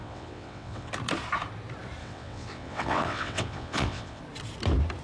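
Clicks, knocks and a short scrape from handling an open front-loading washing machine's door and stainless steel drum, ending in one deep thump about four and a half seconds in.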